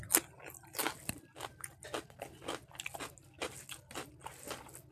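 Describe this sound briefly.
Close-miked ASMR eating of rice and spicy pork ribs by hand: chewing, biting and wet mouth smacks coming as many irregular sharp clicks, over a steady low hum.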